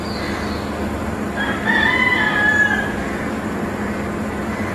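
A rooster crows once, a single drawn-out call starting about one and a half seconds in and lasting over a second, dropping in pitch as it ends. Small birds chirp faintly around it over a steady low hum.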